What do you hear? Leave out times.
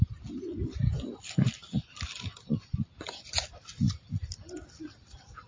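Dog chewing and nibbling at its own paw close to the microphone: an irregular run of short, low mouth and nose sounds mixed with wet clicks of teeth and tongue.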